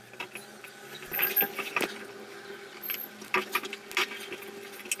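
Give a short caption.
A hand kneads soft wheat-flour dough in a stainless steel bowl, with scattered sharp metallic clicks and knocks as the fingers and dough strike the bowl.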